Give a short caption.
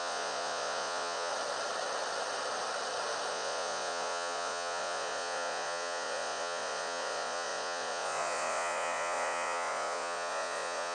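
Hair dryer running steadily on low with the heat off, blowing air over wet acrylic paint; its sound shifts slightly a few times as it is moved.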